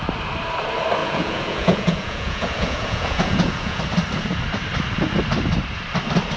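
Auckland Transport AM class electric multiple unit passing close by, running with a steady rumble. From about one and a half seconds in, its wheels give repeated sharp clacks over the rail joints.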